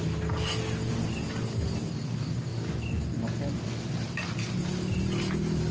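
Plates and bowls clinking about four times as dishes are handled on a wooden table, over a steady low hum, with insects chirping faintly in the background.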